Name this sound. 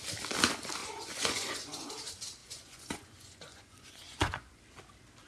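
plastic mailer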